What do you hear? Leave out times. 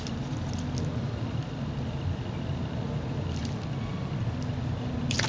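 A few sharp, wet clicks and smacks from an Asian bullfrog snapping at live worms.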